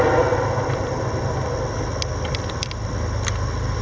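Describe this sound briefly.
Double-stack intermodal cars rolling past with loud wheel and rail noise.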